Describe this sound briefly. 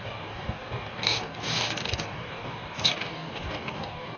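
Hot glue gun and seashells being handled.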